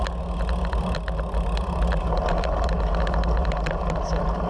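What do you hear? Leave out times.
Steady wind rush on the microphone of a camera riding on a moving road bike, with tyre noise from the asphalt and frequent short crackles from buffeting and road texture.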